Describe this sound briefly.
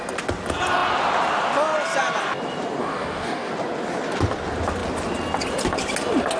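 Table tennis rallies: a celluloid ball clicking sharply off the bats and the table in quick exchanges, over the constant noise of an arena crowd shouting and cheering.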